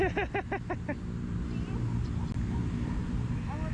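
A short burst of laughter, about six quick ha's in the first second, over a steady low background rumble.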